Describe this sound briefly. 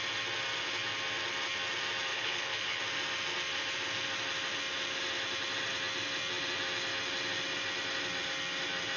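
Small geared motor of a slowly turning display turntable running steadily: a continuous mechanical whir with a few steady tones and no change in speed.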